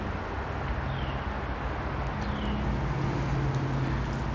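Steady rumble of road traffic on the bridge overhead, with an engine hum growing louder in the middle. A bird's short falling call repeats about every second and a half.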